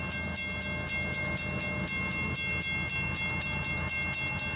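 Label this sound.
crossing bell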